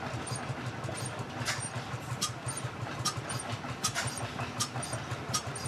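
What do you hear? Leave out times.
Old stationary engines running steadily.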